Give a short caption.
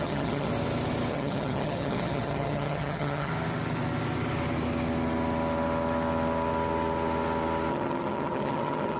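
The 15-horsepower petrol engine of a BBT9000 wood chipper, just started on choke and exhausting through an extended side pipe, running steadily and loud.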